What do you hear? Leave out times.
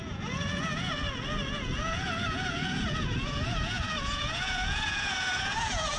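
An RC Ford Bronco crawler's electric motor and drivetrain whine as it tows a boat trailer through mud. The pitch wavers up and down with the throttle.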